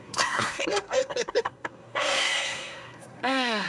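A person laughing in quick, choppy bursts, then a long breathy exhale and a short voiced sigh that falls in pitch near the end.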